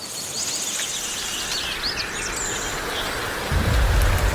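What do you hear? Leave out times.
Steady rain with birds chirping high.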